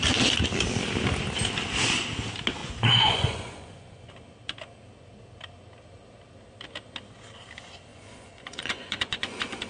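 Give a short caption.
Computer keyboard keystrokes: a few isolated key clicks.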